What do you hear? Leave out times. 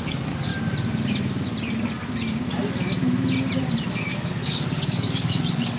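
Many small caged birds chirping together in quick, overlapping high cheeps, over a steady low rumble of street traffic.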